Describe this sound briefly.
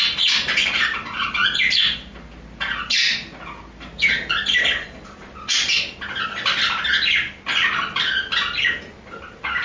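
Pet budgerigars chirping and squawking.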